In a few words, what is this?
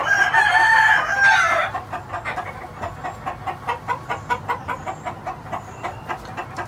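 rooster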